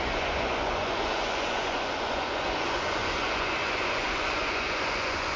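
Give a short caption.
Boeing C-40C's two CFM56-7 turbofan engines running at taxi power: a steady jet rush and whine as the aircraft taxis.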